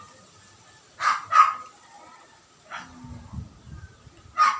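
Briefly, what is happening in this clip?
A dog barking in short, sharp barks, about seven in all, several coming in quick pairs.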